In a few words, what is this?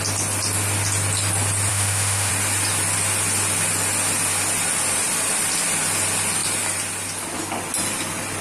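deep frying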